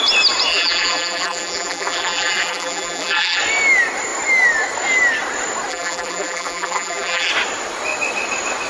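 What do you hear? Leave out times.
Tropical jungle birds calling over a steady background hiss: whistled chirps and gliding notes from several birds.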